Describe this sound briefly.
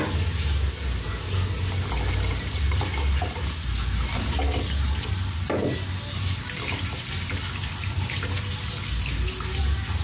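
Liquid sloshing and pouring in a large aluminium cooking pot as a curry broth is stirred with a ladle, with a few sharp knocks of the ladle against the pot.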